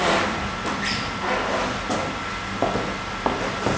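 Clothing rustling and shuffling as a person gets up from sitting on the floor, in several short swishes. Then three light knocks or footsteps near the end.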